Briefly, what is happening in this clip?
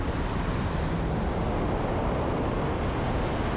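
Steady, loud rush of airflow buffeting the microphone of a speed-flying pilot in fast flight.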